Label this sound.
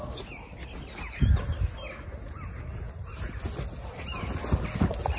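outdoor ambience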